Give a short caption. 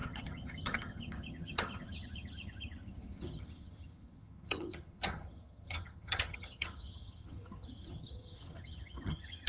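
Scattered metal clinks and knocks of a wrench working the bolts of an Allis-Chalmers D19 tractor's starter, with birds chirping in repeated trills.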